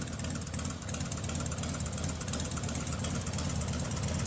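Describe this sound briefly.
An engine idling steadily, with a rapid, even pulse.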